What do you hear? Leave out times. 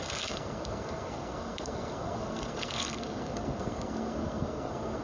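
Scattered crinkles and clicks of a plastic snack wrapper being handled and opened, over a steady outdoor hiss.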